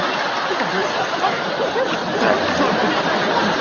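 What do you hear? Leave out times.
Sitcom studio audience laughing.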